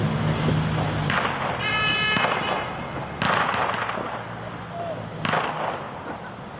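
Fireworks going off: three separate bangs about two seconds apart, each with a short rumbling tail, over a steady rush of wind noise. A brief high tone sounds just after the first bang.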